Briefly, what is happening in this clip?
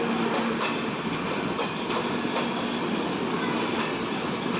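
Two passenger trains running side by side on parallel tracks: a steady rumble of wheels on rail, with many sharp clicks as the wheels pass over rail joints, heard from an open coach door.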